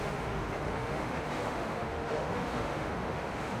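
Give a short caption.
Steady rush of churning water and boat wake, with wind noise on the microphone.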